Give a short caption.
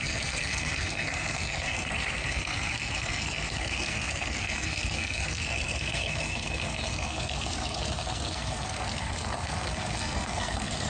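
Steady trickle of water running in a shallow muddy ditch.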